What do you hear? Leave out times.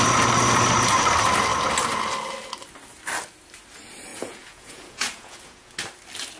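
Small belt-driven bench metal lathe running steadily, its motor and drive giving a steady hum with a high whine.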